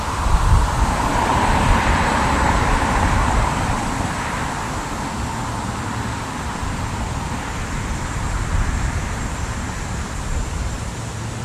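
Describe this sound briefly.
Road traffic noise.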